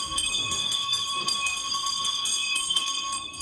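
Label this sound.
bell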